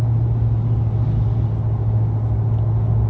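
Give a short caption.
Steady low drone of a car's engine and tyre noise heard from inside the cabin while cruising on a freeway.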